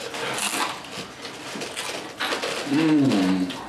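Eating at a table: a few light clicks of cutlery and hands on a plate, then a short hummed vocal sound whose pitch rises and falls, about three seconds in.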